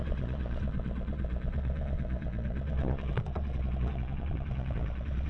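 A fishing boat's engine running steadily with an even, rapid pulse. A couple of sharp knocks sound a little over two and a half seconds in.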